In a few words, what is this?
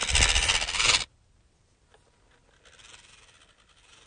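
dirt scraping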